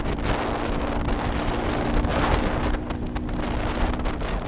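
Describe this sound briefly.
Wind buffeting the microphone on a moving motorcycle.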